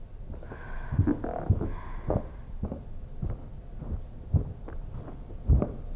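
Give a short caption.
Dull thumps and knocks at uneven intervals.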